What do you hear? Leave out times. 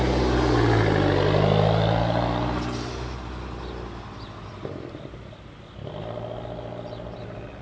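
Cars driving past one after another, their engines accelerating as they go by, so the engine note rises and falls with each pass.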